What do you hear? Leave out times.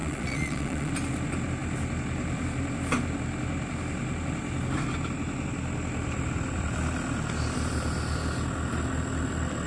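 Farm tractor engine running steadily, slowly fading as it moves off, with a few light clicks.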